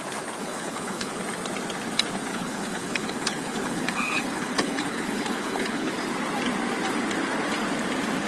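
Ride-on live-steam miniature locomotive, a Norfolk and Western model, running past with its train of riding cars: a steady rushing noise with scattered clicks of wheels on the rails, growing a little louder.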